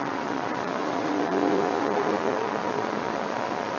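Steady background hiss, with a faint distant vehicle sounding several held tones together through the first three seconds.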